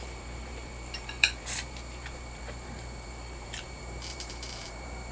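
A fork clinking and scraping against a bowl a few times while eating pasta, two sharp clinks close together about one and a half seconds in, over a steady low hum.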